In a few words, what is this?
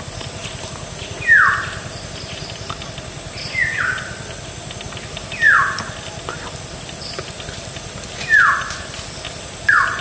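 animal call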